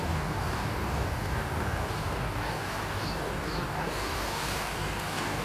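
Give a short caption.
Steady rush of river water flowing past, with wind buffeting the microphone.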